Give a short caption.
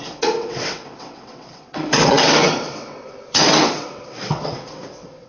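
Steel parts of a stripped-down Miller Gold Star 500SS welder being pried and knocked with a steel bar: a series of sudden, ringing metal clangs and knocks.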